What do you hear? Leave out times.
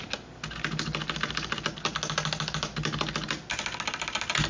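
Typing on a Royal Kludge RK84 mechanical keyboard fitted with its in-house TTC red linear switches.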